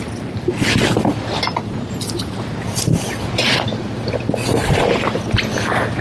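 Rustling and swishing of thick floating marsh vegetation being grabbed and pulled by hand from a plastic kayak, with scattered clicks and knocks.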